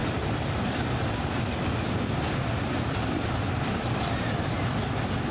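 Many enduro motorcycle engines running at once in a crowded start area, merging into a loud, steady, dense din.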